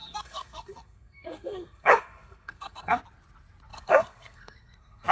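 Dog barking single barks, four in all, about a second apart, with a baby laughing between the barks.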